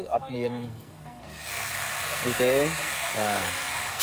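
Brief speech, with a steady hissing noise that comes in about one and a half seconds in and carries on under the voices.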